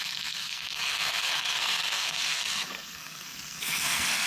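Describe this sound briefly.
Frozen mushrooms, Japanese Caesar's mushroom and summer bolete, sizzling as they go into hot olive oil in a frying pan over a wood fire.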